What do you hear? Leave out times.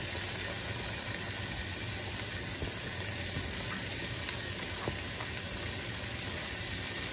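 Diced onions, bell pepper and garlic sizzling in hot bacon fat in a stainless steel pot on high heat.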